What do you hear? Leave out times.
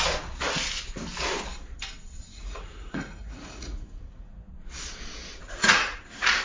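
Ceramic subway tiles clinking and scraping as they are handled and pressed into the combed tile adhesive on the wall.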